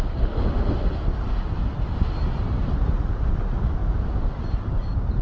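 Airflow of a paraglider in flight buffeting the camera microphone: a loud, steady, low rushing.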